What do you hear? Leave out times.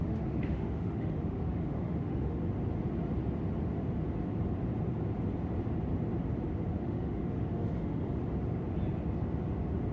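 Steady cabin noise inside an Airbus A320-214 airliner in flight: a constant deep rush of airflow and engine drone that does not change.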